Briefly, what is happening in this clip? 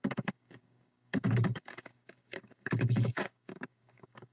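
Typing on a computer keyboard: quick bursts of keystrokes with scattered single key clicks between them, over a faint steady low hum.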